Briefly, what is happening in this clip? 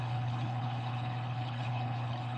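Smithy CB-1220XL combination lathe-mill switched on, its motor and spindle running at a steady speed with a strong low hum and a steady higher whine. The chuck spins free with no cut being taken.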